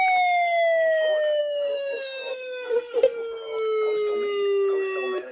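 Siren-like warning tone sliding steadily down in pitch for about six seconds, then cutting off suddenly just before the end, with faint speech running beneath it.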